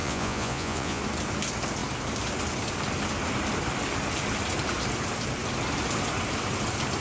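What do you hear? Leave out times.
Steady rain falling on a shingled roof and broad leaves, an even rushing patter with scattered sharper drop ticks.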